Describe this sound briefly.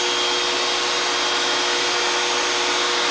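Electric router with a spiral cutter running steadily, cutting finger-joint slots in yew box sides.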